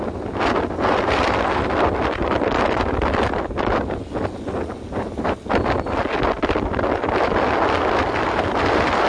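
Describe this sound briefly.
Wind buffeting the microphone from a moving vehicle, over a steady rumble of road noise on a wet road.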